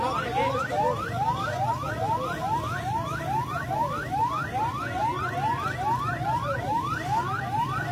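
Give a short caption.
Ambulance siren on a yelp cycle.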